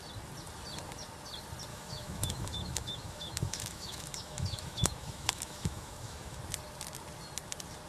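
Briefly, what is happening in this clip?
Charcoal grill crackling, with sharp irregular pops from the coals beneath a grilling chicken. Faint short bird chirps sound in the background.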